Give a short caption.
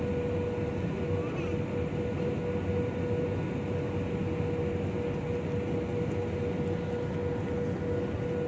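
Jet airliner cabin noise heard from a window seat over the wing during descent: a steady rushing drone from the engines and airflow, with a constant hum running through it.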